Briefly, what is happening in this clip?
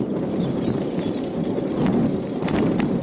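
Bicycle riding over a dirt path: steady tyre rumble with frequent rattles and knocks from the bike jolting over bumps.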